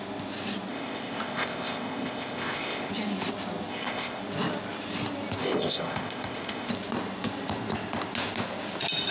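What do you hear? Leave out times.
A steel bar scraping and knocking packed foundry sand off freshly cast aluminium bars in a wooden moulding flask.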